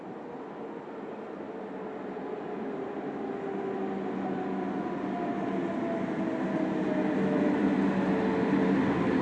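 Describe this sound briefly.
SBB Re 460 electric locomotive hauling a train of double-deck IC2000 coaches past at speed. The rumble and rail noise grow to a peak as the locomotive passes, with a whine that falls in pitch.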